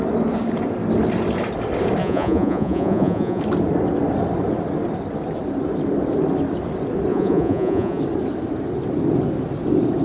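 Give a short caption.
Water gurgling and sloshing as an Indian rhinoceros drinks from a shallow pool with its mouth in the water.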